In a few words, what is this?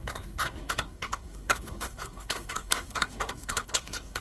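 screwdriver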